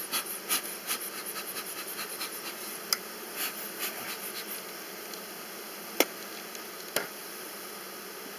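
Bee smoker bellows puffing several times in quick soft strokes, then two sharp clicks about a second apart, with honeybees humming around the open hive.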